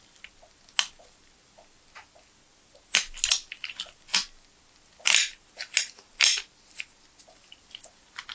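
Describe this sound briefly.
Irregular metallic clicks and clacks from the open works of an antique door lock being worked by hand: the key turning and the latch bolt and levers sliding and snapping back under spring tension.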